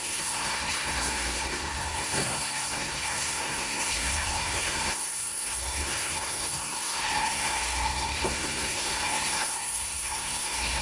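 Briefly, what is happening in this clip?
Large stationary band sawmill running as its blade rips lengthwise through a big mango log.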